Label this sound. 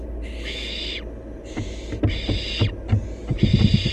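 barn owl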